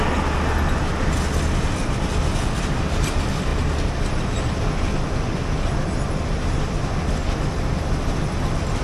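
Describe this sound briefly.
Pakistan Railways passenger coaches rolling past close by: a steady rumble and clatter of wheels on the track.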